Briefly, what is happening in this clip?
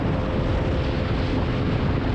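Sport motorcycle engine running at a steady cruise.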